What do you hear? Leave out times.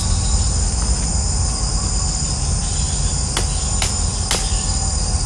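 A steady chorus of forest insects calling in high, unbroken tones, with scattered light clicks and knocks through it.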